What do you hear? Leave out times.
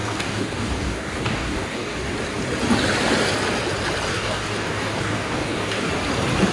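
Small sea waves washing over rocks and pebbles along a rocky shoreline.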